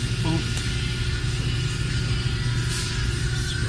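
A steady low machine hum with a layer of hiss, unchanging in pitch and level.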